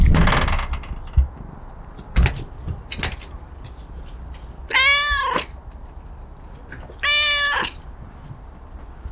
Sound effects > Animals
ANMLCat 32bF Cat on a Tin Roof walk and Meow
Cat walking on to of a tin shed with meow. Recorded with a Zoom H6.